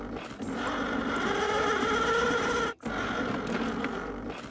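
Toy hand mixer's motor whirring steadily as its beaters churn play-dough batter in a plastic bowl. It cuts out for an instant about three seconds in, then runs on.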